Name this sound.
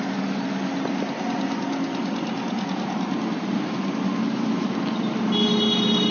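vehicle engine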